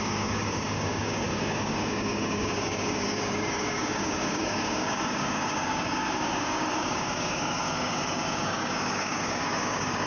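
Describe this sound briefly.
Engine of an SQRS/PQRS track-relaying portal gantry running steadily with a constant hum.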